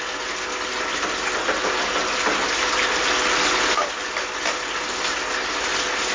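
Water running and splashing steadily through a Gold Cube gold concentrator, fed from a hose and spread over its top tray, with a few light clicks as concentrate is scooped in.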